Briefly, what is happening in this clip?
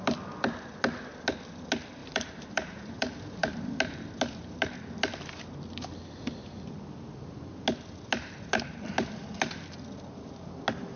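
Mora Bushcraft knife blade chopping into a hand-held wooden stick.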